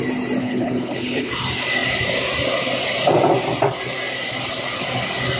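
Large evaporative air cooler's fan running with a steady rushing noise and a thin steady whine. A brief clatter of knocks about three seconds in.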